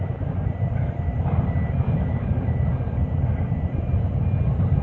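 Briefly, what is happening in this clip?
Steady low rumble of distant container-terminal and ship machinery, with a faint high beeping that comes and goes.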